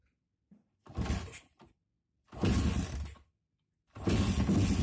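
Kick-starting a 145 cc Honda GL Pro four-stroke single trail bike: three kicks, each bringing a short rough burst of engine noise, the last the longest at about two seconds, but the engine does not keep running. It is cold and wet from a wash, and water has got into something.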